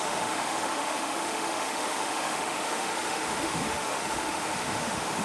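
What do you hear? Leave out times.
ICF-built Medha electric multiple unit train pulling away: a steady rumble of running gear with a faint steady motor whine, fading gradually as it moves off.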